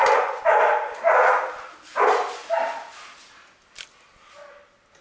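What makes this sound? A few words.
dog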